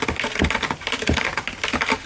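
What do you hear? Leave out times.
Cat clawing a corrugated cardboard scratcher.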